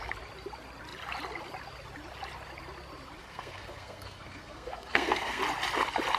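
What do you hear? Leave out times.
Water splashing as a person wades through a shallow stream.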